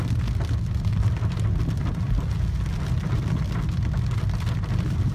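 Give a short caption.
Heavy rain heard from inside a Peugeot 408's cabin: rain on the car body and windshield over a steady low rumble of tyres on the wet road.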